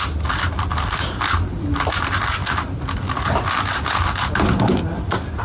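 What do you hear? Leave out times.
3x3 speed cube being turned rapidly by hand, its plastic layers clicking and clacking in quick runs of turns.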